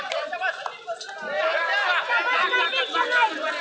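Overlapping chatter: several voices talking over one another, with no single speaker standing out.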